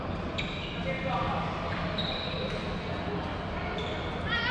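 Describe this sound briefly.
Floorball play in a large sports hall: players' voices calling out across the court, mixed with sharp knocks of sticks and the plastic ball, all echoing in the hall.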